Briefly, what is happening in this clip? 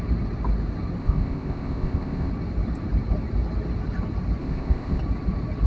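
Jet airliner cabin noise during the descent: the steady low rumble of the engines and rushing airflow.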